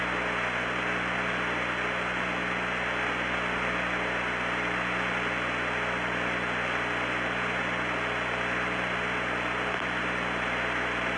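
Steady hiss and low hum of the Apollo air-to-ground radio link with no one transmitting. There is one brief click about ten seconds in.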